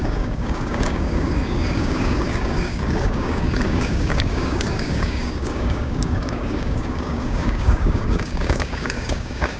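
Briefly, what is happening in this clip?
Mountain bike being ridden over a dirt singletrack: steady tyre rumble and rushing noise.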